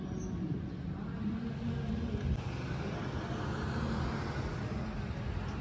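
Street traffic: a red articulated city bus passes close by. Its tyre and motor noise swells about two and a half to four and a half seconds in, over a steady low rumble of traffic.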